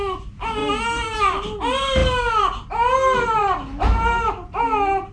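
Newborn baby crying: a string of short wails, about seven in a row, each rising and then falling in pitch.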